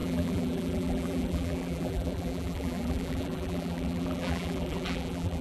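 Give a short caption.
Steady low rumble with a motor-like hum through it, like running machinery or an engine.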